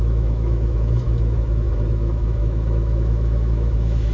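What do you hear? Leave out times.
1954 Dodge dually truck's engine running steadily, heard from inside the cab.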